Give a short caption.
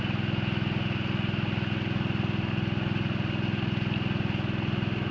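Small gasoline engine of a water pump running steadily at a constant speed, feeding a high banker, with water rushing down the high banker's sluice.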